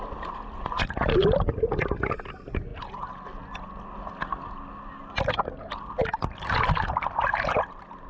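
Sea water splashing and sloshing against an action camera held at the surface while swimming, the microphone dipping in and out of the water. The splashes come irregularly, heaviest about half a second in and again near the end.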